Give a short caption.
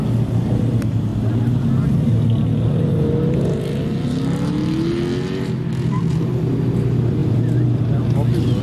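Performance car engines at a car meet: a deep exhaust note running steadily, blipped several times so the pitch sweeps up and falls back.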